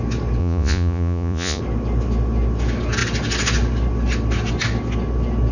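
Cupcake batter being scooped from a measuring cup into paper baking cups in a metal muffin tin: a scattering of short papery scrapes and taps, with a small cluster in the middle, over a low steady hum.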